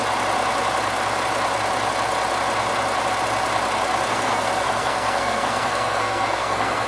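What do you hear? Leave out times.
Diesel railcar of the KTR001 'Tango Explorer' running.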